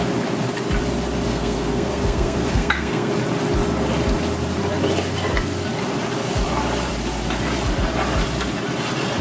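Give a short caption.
Spiced oil and chilli paste sizzling and bubbling in an aluminium stockpot while a metal ladle stirs it, with scattered crackles and ladle clinks against the pot. A steady hum runs underneath.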